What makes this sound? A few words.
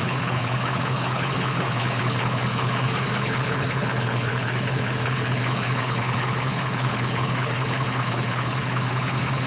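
car engine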